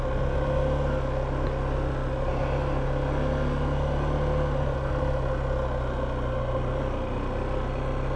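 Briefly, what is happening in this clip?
Honda 125 cc learner motorcycle's engine running steadily at low speed in first gear, heard from the rider's position.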